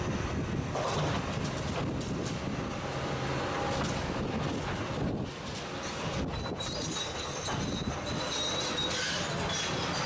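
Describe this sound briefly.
Cat 320E tracked excavator at work, its engine running steadily.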